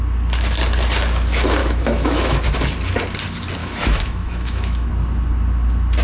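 Packaging being handled by hand: crinkling and rustling in short bursts, with one sharper knock about four seconds in, over a steady low hum.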